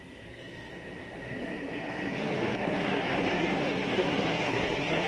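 F-111's twin turbofan jet engines rushing as the aircraft rolls along the runway, swelling over about three seconds and then holding steady. A thin high whine fades out in the first two seconds.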